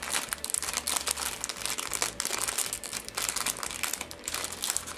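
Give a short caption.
Plastic blind-bag wrapper crinkling and crackling continuously as hands tear it open and work the opening wider.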